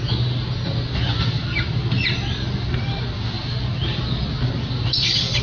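Birds chirping in the surrounding trees: scattered short, high chirps, with one louder call near the end, over a steady low hum.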